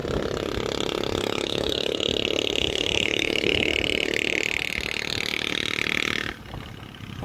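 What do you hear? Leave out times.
Wind and road noise from a moving car, a steady rumble and rush.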